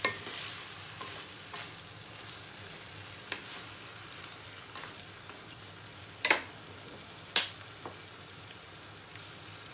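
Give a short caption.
Moringa pods and tomatoes sizzling in a frying pan while a wooden spatula stirs them, with a few sharp knocks of the spatula against the pan.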